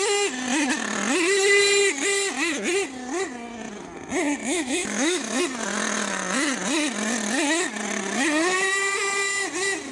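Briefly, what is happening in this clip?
HPI Savage X 4.6 nitro RC monster truck's small two-stroke nitro engine, buzzing through repeated full-throttle runs.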